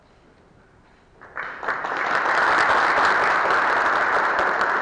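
Audience applauding. The clapping starts about one and a half seconds in and quickly swells to full, steady applause.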